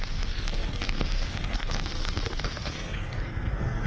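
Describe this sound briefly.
Pailón del Diablo waterfall's plunging water, with heavy spray pelting the camera like a downpour.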